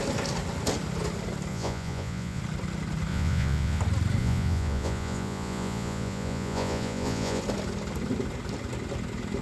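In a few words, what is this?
dump truck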